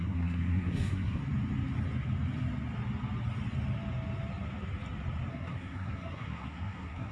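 Intercity bus driving in traffic, heard from inside the passenger cabin: a steady low engine and road rumble. It starts after a brief silence at the very beginning.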